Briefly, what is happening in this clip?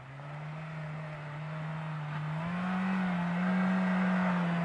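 Honda Fit 4WD's engine pulling hard through deep snow.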